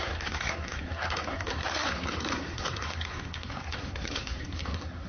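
Hefty zip-top plastic bag crinkling and crackling as hands press the air out of it, in irregular scattered crackles with the loudest about one and a half seconds in.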